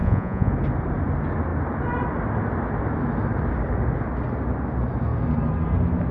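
City bus engine idling at a stop, a steady low hum with street traffic noise around it. A brief faint beep sounds about one and a half seconds in.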